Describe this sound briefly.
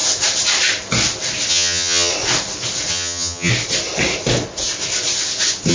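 Hands rolling and shaping bread dough on a pastry mat: faint rubbing with a few soft bumps.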